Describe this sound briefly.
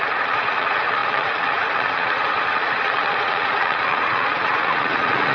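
Road traffic heard from inside a car waiting at a light.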